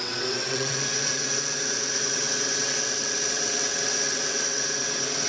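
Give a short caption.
Sharnoa HPM30 vertical machining center spindle running with a steady high whine.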